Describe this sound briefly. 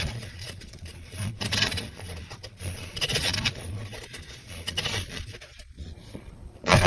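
Savanna monitor tugging at a hornworm held in plastic feeding tongs: irregular faint scraping and rustling as it pulls and shifts in the bark substrate, with a few sharp knocks.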